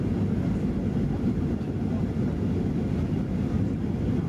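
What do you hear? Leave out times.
Steady low rumble inside the cabin of a Boeing 737-800 on final approach: its CFM56-7 engines and the rush of air past the fuselage and wing.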